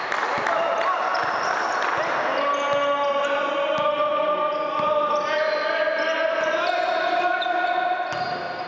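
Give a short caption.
Basketball game sounds on an indoor court: the ball bouncing, high sneaker squeaks and players' voices calling out, echoing around a large gym hall.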